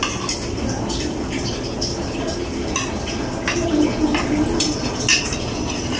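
Spoons and forks clinking and scraping on plates during a meal, in scattered light clicks with a sharper clink about five seconds in.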